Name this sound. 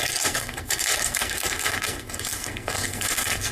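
card pack wrapper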